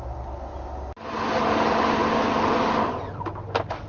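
High-pressure washer spraying water onto a wrought iron pot plant holder and concrete for about two seconds, a steady hiss over the machine's low hum, then the spray stops. A few sharp knocks follow near the end.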